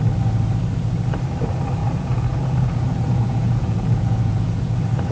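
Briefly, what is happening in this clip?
Steady rumble of rushing air and the main-gear tyres rolling on the asphalt runway, picked up by a camera under the fuselage of a VL3 ultralight on its landing roll after a power-off landing.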